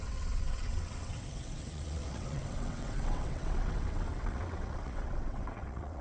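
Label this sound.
car engine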